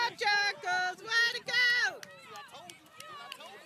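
A high-pitched voice yelling a run of about five drawn-out syllables, like a chant or cheer, over the first two seconds. Fainter shouting voices follow.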